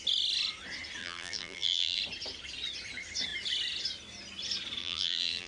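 Caged pied starling (jalak suren) calling again and again: short harsh rattling calls repeated every second or so, with sliding whistles between them. This is the kingfisher (tengkek) call the bird has learned to imitate.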